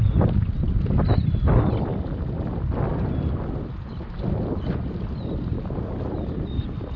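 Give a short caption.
Wind buffeting the microphone aboard a small boat drifting on open water, with water lapping at the hull.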